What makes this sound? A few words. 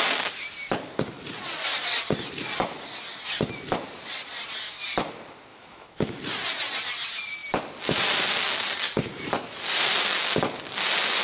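firework cake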